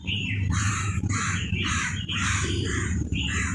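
Crows cawing in a rapid run of harsh calls, about two a second, starting about half a second in, over a steady low background hum.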